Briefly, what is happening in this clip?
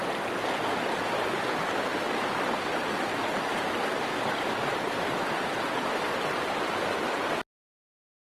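Stream water rushing over rocks in a shallow riffle, a steady, even rush with no distinct splashes.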